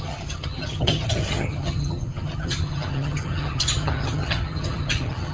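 People eating from bowls: spoons and chopsticks clicking against the bowls every second or so, over a low steady rumble.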